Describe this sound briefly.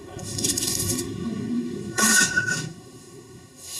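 Small scraping and rustling noises of a knife cutting a raw amla (Indian gooseberry) by hand.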